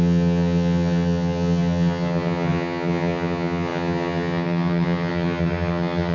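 Ford 7.3 Powerstroke turbo-diesel V8 droning steadily inside the cab at highway speed, over road noise. About two seconds in, the engine note drops a little lower and quieter. The owner suspects the turbo isn't spinning.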